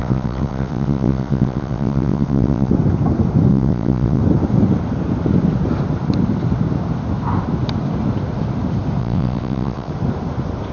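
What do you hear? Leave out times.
Wind buffeting the camera microphone: a low, uneven rumble that rises and falls in gusts.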